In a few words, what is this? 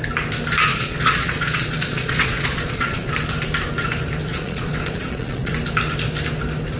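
cocktail shaker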